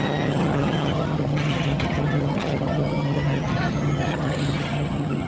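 River ferry engine running with a steady low rumble as the boat pulls in to dock, with passengers' voices faint over it.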